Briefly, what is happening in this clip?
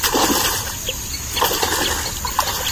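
Domestic fowl clucking in the background.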